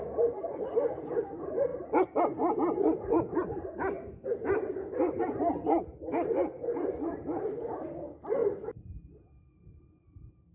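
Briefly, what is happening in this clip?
A pack of dogs barking and yelping over one another in a dense, continuous commotion, the stir of males crowding round a female in heat during mating season.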